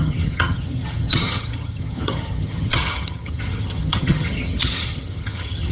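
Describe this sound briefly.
Heavy knife chopping buffalo meat and leg bones on a wooden stump block.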